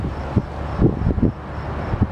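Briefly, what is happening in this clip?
Wind buffeting the microphone in uneven gusts, over a steady low hum.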